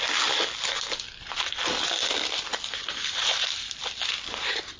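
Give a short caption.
Crinkling and rustling of a candy tray and sugar-coated jelly candies being handled and tipped into a bowl, with scattered small taps and clicks.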